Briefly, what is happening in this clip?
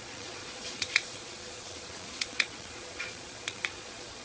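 Buttons on a small 433 MHz RF keyfob remote clicking as they are pressed and released, about five quick click pairs, stepping an LED lamp's dimming level up and down. A faint steady tone runs underneath.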